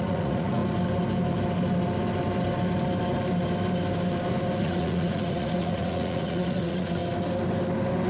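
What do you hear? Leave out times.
A self-propelled forage harvester runs steadily under load, its engine and cutter head chopping standing corn for silage.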